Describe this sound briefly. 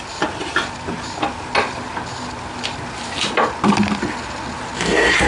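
Hand-tool strokes scraping and shaving a pine block clamped in a vise, taking 2–3 mm off its base.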